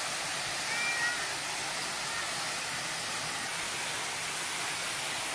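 Steady rush of a waterfall spilling over rock into a pool, with a brief faint high call about half a second in.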